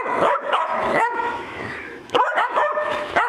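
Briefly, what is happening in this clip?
Dogs barking and yipping at play, in runs of rapid barks with short lulls between.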